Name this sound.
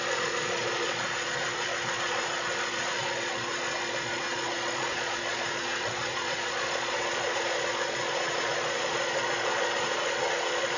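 metal lathe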